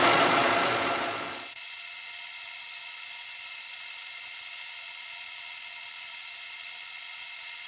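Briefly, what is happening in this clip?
1982 Colchester 1800 lathe running, a steady whine of several tones over a hiss, while a long 1.9 mm drill bores a tellurium copper bar.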